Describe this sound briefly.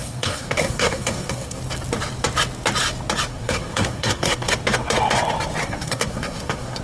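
Okonomiyaki batter sizzling on a hot steel griddle plate while a spatula scrapes and taps on the metal, pushing the mixture into shape.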